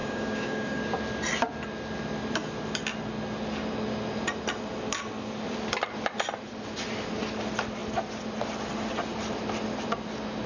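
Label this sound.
utensil on pot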